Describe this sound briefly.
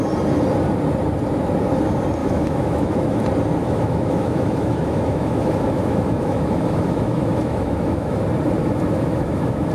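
Steady cabin noise of an airliner in flight: the even rush of engines and airflow heard from a window seat, deep and unbroken.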